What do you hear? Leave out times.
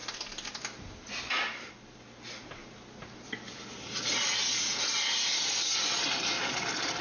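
Water being poured from a cup into a stainless saucepan of sugar and cream of tartar, with a wooden spoon stirring and knocking against the pan.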